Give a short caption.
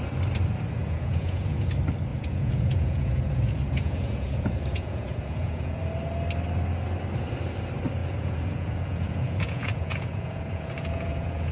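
2024 Kia Sportage Hybrid's 1.6-litre turbocharged four-cylinder engine making a steady low drone under acceleration, heard inside the cabin over tyre noise on a wet road. The noise comes on when the car needs more power and goes away off the accelerator, and the owner finds it terrible.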